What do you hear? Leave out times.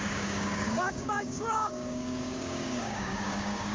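Dodge Dakota pickup's engine held at high revs in a burnout, its rear tire spinning on the asphalt.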